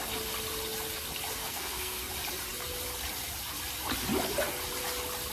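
Steady trickle and splash of running water in a garden koi pond.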